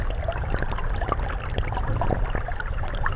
Recording of the river Orne, in a pastoral scenery.
Recorded underwater with a DIY hydrophone.